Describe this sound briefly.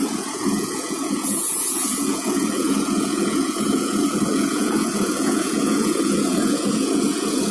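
Fendt tractor's diesel engine running steadily.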